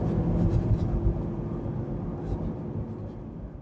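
Mercedes C63 AMG's 6.2-litre naturally aspirated V8 and road noise heard from inside the cabin while driving, a steady low drone that slowly gets quieter.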